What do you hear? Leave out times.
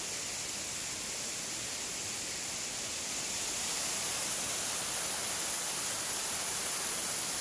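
Small forest waterfall cascading over rocks: a steady rush of water.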